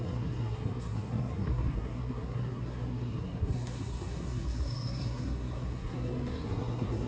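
Steady low rumble of a New York City Subway 1 train on the elevated tracks, with a brief faint high squeal about four and a half seconds in.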